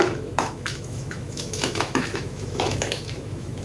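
Gym chalk block being crushed between two hands, breaking apart in an irregular string of crisp crunches and cracks as it crumbles into chunks.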